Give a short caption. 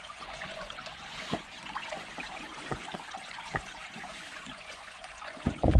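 Steady trickle and rush of running water, with handling noises over it.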